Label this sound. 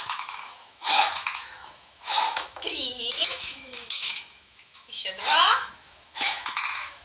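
blowing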